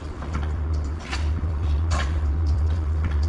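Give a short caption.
Metal tongs clinking and scraping against a metal mixing bowl while tossing diced raw beef in almond flour, in irregular short clicks, over a steady low hum.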